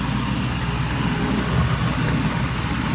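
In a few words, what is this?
model train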